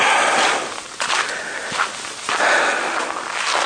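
A hiker's footsteps on a dirt trail: irregular scuffs and crunches, the loudest just after the start, with puffs of breath.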